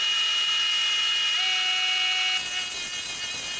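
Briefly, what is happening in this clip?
Wood lathe running while a flat chisel cuts the spinning wooden spindle: a steady high whine under the hiss of the cut, the cutting noise shifting in level as the tool moves along the rest.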